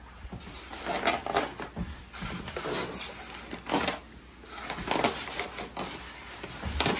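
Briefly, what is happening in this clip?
Packaging being handled during an unboxing: polystyrene foam packing inserts pulled apart and lifted off, and plastic wrapping rustling, in an irregular run of scrapes and rustles with a couple of sharper knocks.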